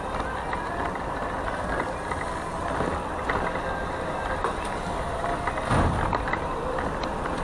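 City street traffic and road noise heard from a moving bicycle, with a few sharp clicks and knocks about four and a half and six seconds in.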